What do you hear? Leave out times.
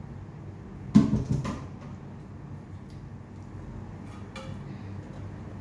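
Cookware clanks: a stainless steel pot lid and a wooden spatula knocking against a red cooking pot as the lid goes on. About five separate clanks, some in quick little clusters.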